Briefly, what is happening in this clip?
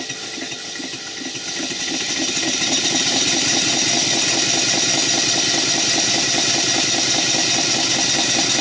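Large old twin-cylinder model steam engine running on compressed air, with a fast, even exhaust beat over a steady hiss.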